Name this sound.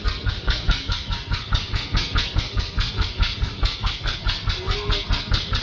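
engine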